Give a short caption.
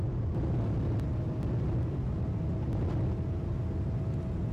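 Cabin noise of a Boeing 777-300 landing in rain: a loud, steady rumble of engines and rushing air as the airliner comes down onto the wet runway and rolls along it, flaps down.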